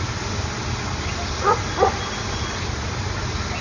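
Two short animal calls, about a third of a second apart, a little under halfway through, over a steady low rumble.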